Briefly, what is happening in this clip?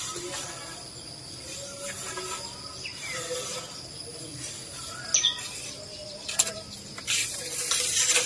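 Small birds chirping in short calls and quick falling notes over a steady, high-pitched insect drone. A few sharp knocks and rustles come and go.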